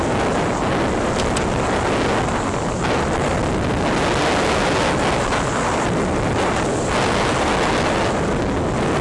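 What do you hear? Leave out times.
Loud wind buffeting a helmet- or body-mounted action camera's microphone as a downhill mountain bike rides fast down a dirt trail, mixed with tyre and frame rumble and a few sharp clicks and knocks from the bike.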